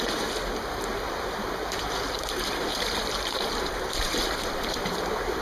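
Small stream flowing: a steady, fairly faint rush of water, with a few short light ticks scattered through it.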